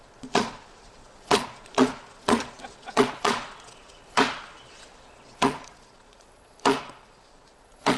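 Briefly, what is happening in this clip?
Wood being chopped by hand into a log.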